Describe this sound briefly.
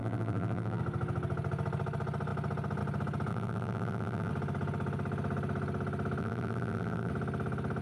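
Small engine of a motorized outrigger fishing boat (bangka) running steadily under way with a loud, even drone.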